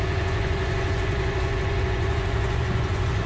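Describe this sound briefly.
Boat's engine running steadily underway, a constant drone that holds one pitch throughout. The engine is new and is kept at moderate revs, about 2300–2400 rpm, to go easy on it.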